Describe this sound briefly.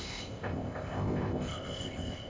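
A British Rail Class 317 electric multiple unit heard from inside the carriage, running over curving track with a steady rumble of wheels on rails. Short, high-pitched wheel squeals come and go throughout as the wheels grind through the curves.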